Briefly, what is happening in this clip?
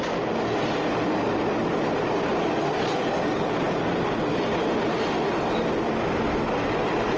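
R46 subway train pulling into an underground station.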